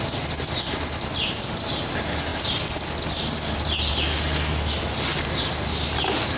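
Birds chirping: short, high, falling chirps repeating through, over a faint low hum. A few soft handling clicks near the end come from the drawstring of a mesh bee bag being untied.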